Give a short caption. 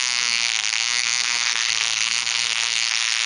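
Half-size replica ED Bee Mk 1 0.47 cc two-stroke model diesel engine running at speed and driving its propeller: a loud, steady high-pitched buzz. Its pitch shifts up and down several times as the revs change.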